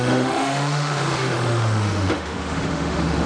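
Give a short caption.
Race truck engine heard from inside the cab, running at a steady pitch that slowly creeps upward.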